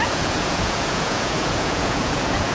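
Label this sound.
ambient noise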